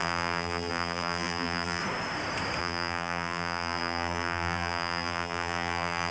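Steady hiss of an old videotape recording, with a thin, steady high-pitched whine over it and a few faint ticks.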